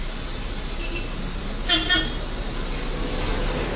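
Steady running noise of a city bus, with two quick short toots of a horn about two seconds in.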